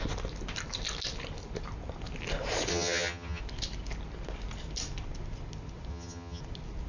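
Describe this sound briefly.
Hubba Bubba bubble gum being chewed, faint wet clicks and smacks of the mouth.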